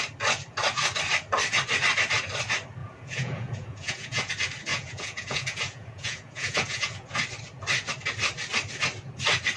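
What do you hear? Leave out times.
Pestle grinding spice paste in a small cobek mortar.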